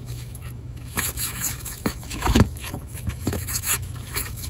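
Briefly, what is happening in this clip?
Upper Deck baseball cards being flicked one at a time from one hand to the other: a run of faint, irregular slides and snaps as each card passes over the next.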